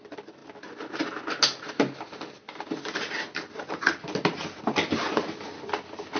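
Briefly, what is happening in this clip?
Cardboard toy box and plastic blister packaging being handled and opened: a busy run of rustling, scraping and tapping.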